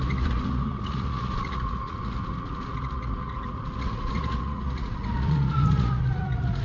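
City bus in motion with a steady high whine from its drive over a low rumble. About five seconds in, the whine glides down in pitch.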